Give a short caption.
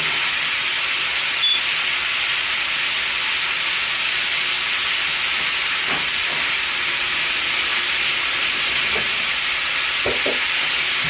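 Chicken frying in a pan, a steady sizzle throughout. Three short runs of light clicks and knocks sound over it.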